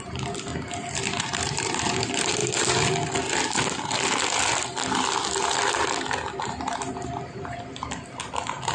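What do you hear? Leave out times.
Plastic bag of golden granulated sugar crinkling as it is squeezed and tipped, with sugar grains pouring out onto boiled kumquats in a bowl: a quiet, irregular crackle that goes on throughout.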